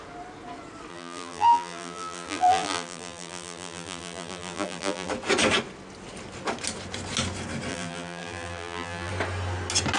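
Knife sawing through the seared crust of a roast beef on a ceramic plate: a string of uneven scraping strokes and sharp clicks, the loudest about one and a half seconds in and near the end.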